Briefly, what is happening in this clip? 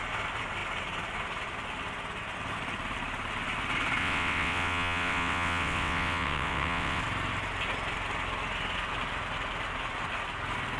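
Royal Enfield Thunderbird's single-cylinder four-stroke engine running steadily under way, with wind rush over the microphone.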